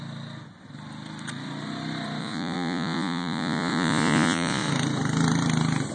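Four-wheeler ATV engine running as it tows a person on a sled across grass, growing louder from about half a second in as it comes close and passes.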